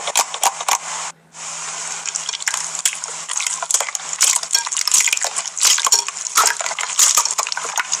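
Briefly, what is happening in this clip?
Slime being pressed, kneaded and scraped by hand in a bowl: wet squishing with dense crackling and clicking.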